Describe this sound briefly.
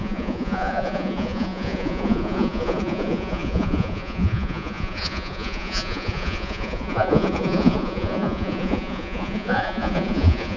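KTM Ultra Fire 27.5-inch mountain bike rolling along a gravel forest road: steady tyre noise on gravel with wind on the microphone, and a few sharp knocks from bumps.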